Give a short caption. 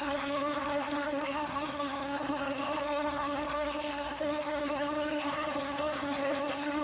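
Honey bees buzzing in a steady hum.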